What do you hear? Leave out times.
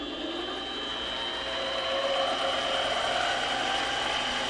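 Central Machinery 7x10 mini lathe running under power: the motor and headstock gears spin the three-jaw chuck up as the speed knob is turned.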